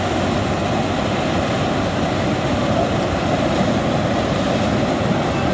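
Steady rushing noise of a passing river passenger motor ship, its engine and the wash along its hull blended together with no distinct engine tone.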